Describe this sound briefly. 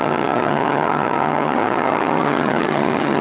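NASCAR Cup stock car V8 engines droning steadily over the noise of a large grandstand crowd, as heard through a TV race broadcast.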